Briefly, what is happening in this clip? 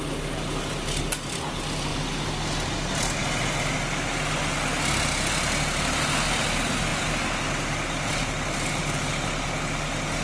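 Large diesel fire truck engine idling steadily.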